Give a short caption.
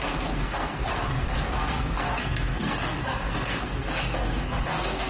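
Irregular rustling and scratching of hands working through long hair as it is gathered into a ponytail.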